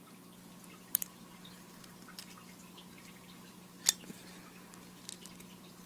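Scissors snipping thin aluminium cut from a Pepsi can: two sharp snips, about half a second in and about three and a half seconds in, with a few fainter clicks, over a faint steady hum.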